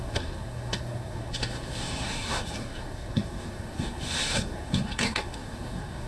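Fingers rubbing and pressing masking tape down along the edge of a joint of cardboard: light ticks and two brushing strokes, then a couple of sharp clicks about five seconds in.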